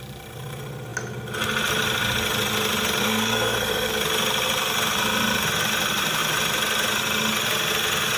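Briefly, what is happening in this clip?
Turncrafter Tailspinner mini lathe running while a Forstner bit held in the locked tailstock bores a recess for the chuck into the spinning wooden bowl.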